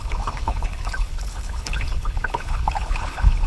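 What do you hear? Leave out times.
Canoe paddling on calm water: irregular paddle splashes, drips and water trickling along the hull.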